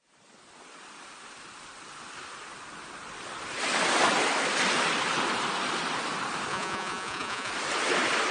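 Ocean waves washing onto a shore. The sound fades in, rises sharply about three and a half seconds in as a wave breaks, and swells again near the end.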